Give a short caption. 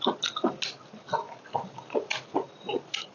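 Close-miked eating: sips from a spoon and chewing with a dense run of short wet smacks and clicks.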